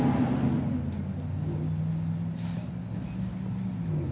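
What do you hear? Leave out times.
Garbage truck's diesel engine running down the street, stepping up in pitch and holding there.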